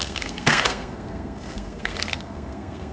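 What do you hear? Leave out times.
Plastic candy wrappers being crinkled and opened: sharp crackling rustles.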